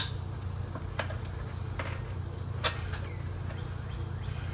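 A few sharp metal clicks and short high squeaks, irregularly spaced and mostly in the first three seconds, as a front coil spring and lower control arm are worked under load.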